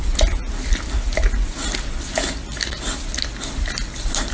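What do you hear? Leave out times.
A dog licking a person's face close up: many quick, irregular wet tongue smacks and slurps, with occasional low thumps.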